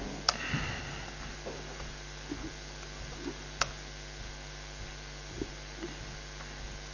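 A steady low room hum with a few sharp, isolated clicks: a laptop keyboard's keys pressed now and then while a file is edited.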